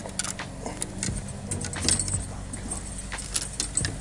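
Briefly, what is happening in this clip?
A landing net holding a caught bass is swung aboard and set down on a boat deck, making a run of irregular clinks, knocks and rattles from the net, the fish and the lure in it.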